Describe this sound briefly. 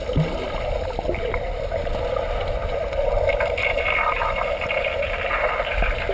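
Steady water noise in a swimming pool, picked up by a camera held under the water, with a few faint clicks.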